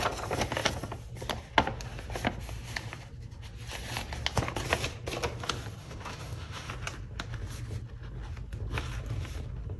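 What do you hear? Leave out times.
A sheet of paper being folded by hand: irregular rustling, sliding and crackling of the paper as the creases are pressed flat, with a few sharper snaps.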